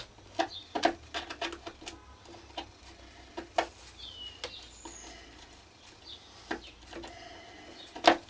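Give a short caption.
Scattered clicks and knocks of a screwdriver undoing screws and a plastic cover plate being handled on a vacuum cleaner's housing.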